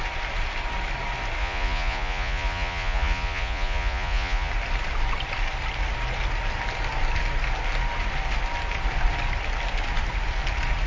Valparaíso, Chile - Containers, Valparaiso Coast
Valparaíso Region, Chile